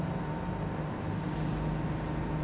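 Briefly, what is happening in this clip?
Tour boat's engine running steadily under way: a constant low hum with an even rush of wind and water over it.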